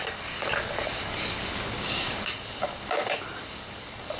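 Small plastic toy blocks clacking against each other and against a plastic bucket as a baby handles them and drops them in: a few irregular sharp clicks, the loudest a little after three seconds in.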